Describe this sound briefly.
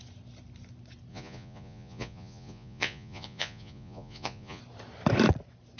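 A plastic Blu-ray case being handled and snapped shut.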